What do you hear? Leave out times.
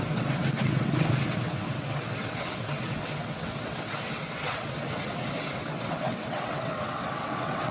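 High-pressure car-wash jet spraying water over a car's body, a steady hiss, with the washer pump's motor running beneath it.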